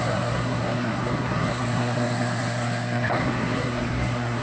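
A steady low hum, with a brief tap about three seconds in.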